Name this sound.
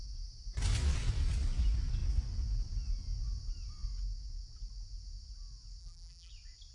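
nature ambience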